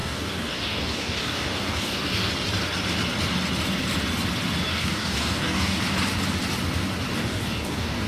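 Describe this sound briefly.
Electric freight train passing close by.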